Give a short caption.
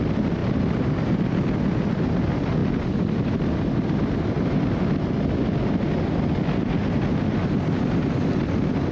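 Steady wind rushing over the microphone, with the inline-four engine of a Honda CB1300SB motorcycle running underneath as it rides along.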